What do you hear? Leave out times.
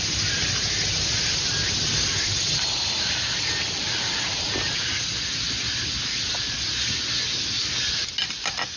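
Steady high hiss.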